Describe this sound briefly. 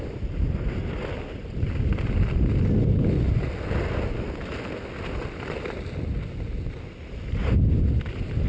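Wind buffeting a ski camera's microphone during a downhill run, a heavy low rumble mixed with the scrape of skis on packed snow.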